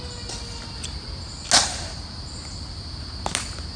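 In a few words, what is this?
footsteps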